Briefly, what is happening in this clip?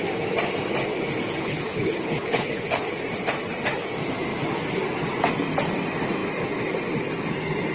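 Indian Railways passenger coaches rolling past at close range: a steady rumble of steel wheels on rail, dotted with sharp clicks and clacks as the wheels cross rail joints.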